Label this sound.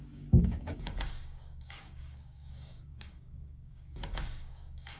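cat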